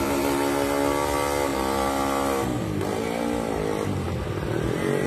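Honda Sonic drag bike's engine revved hard and held at high revs. It drops off a little under three seconds in, wavers, and climbs back up near the end.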